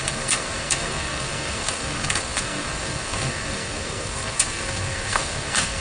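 Light plastic clicks and taps, about seven scattered, the last one the sharpest, as hands work the opened disc-loading mechanism of a PS4 Slim and handle a game disc. A steady low hum lies underneath.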